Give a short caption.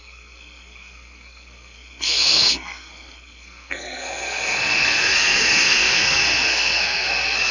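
Barn owls hissing.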